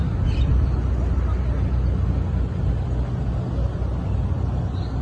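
2012 Mercedes-Benz E250 saloon moving slowly at low speed, giving a steady low rumble of engine and tyres.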